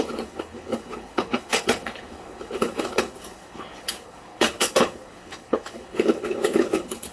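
Irregular light metallic clicks and clinks of a screwdriver, screws and the metal chassis of an HP 5328A frequency counter being handled during disassembly, with a louder cluster of clicks about halfway through.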